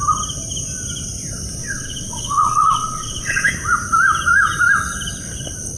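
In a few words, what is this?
parrot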